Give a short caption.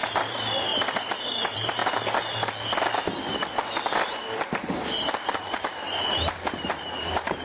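Fireworks display: dense rapid crackling and popping from ground fountains and aerial bursts.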